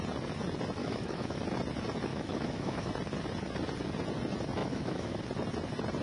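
Helicopter in flight heard from on board: a steady, even rush of engine, rotor and wind noise.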